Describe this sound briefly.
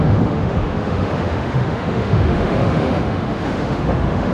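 Baltic Sea waves washing onto a sandy beach.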